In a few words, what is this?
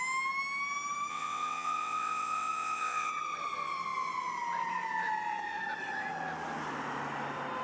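fire siren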